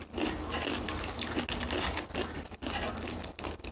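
Metal bangle bracelets jangling and clinking on a moving wrist in an irregular run of small metallic clicks, with light handling rustles of paper packaging.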